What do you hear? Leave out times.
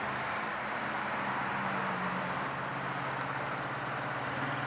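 An engine running with a low hum that slowly drifts down in pitch, over a steady rush of outdoor noise.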